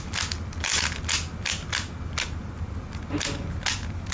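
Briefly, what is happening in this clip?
Moyu RS3M 2020 magnetic 3x3 speed cube being turned fast in a timed solve: rapid, irregular plastic clicks and clacks of the layers turning, in quick clusters broken by short pauses.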